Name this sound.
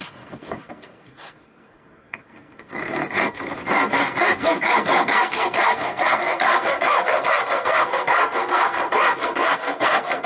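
hand saw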